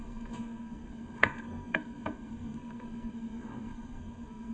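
Soldering iron and copper solder wick worked on a circuit-board pad during desoldering: three sharp clicks between about one and a half and two and a half seconds in, the first the loudest, over a steady low hum.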